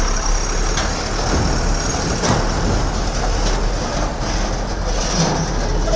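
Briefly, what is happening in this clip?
Container-bodied car-carrier truck driving slowly past, its diesel engine rumbling steadily while the long steel trailer body rattles, with a few sharp knocks and clanks as it rolls over rough ground.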